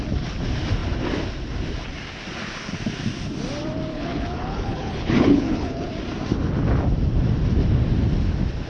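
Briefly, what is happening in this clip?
Wind buffeting the microphone of a body-mounted action camera, over the hiss and scrape of a snowboard sliding across fresh snow, rising and falling in loudness.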